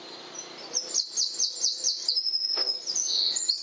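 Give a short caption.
Small songbirds chirping and calling.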